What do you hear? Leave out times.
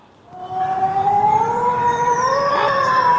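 Grey wolves howling in chorus.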